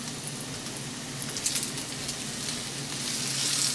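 Ribeye steaks sizzling in a hot cast iron grill pan while they are turned over. The sizzle swells louder about three and a half seconds in, as a flipped steak goes back down on the iron.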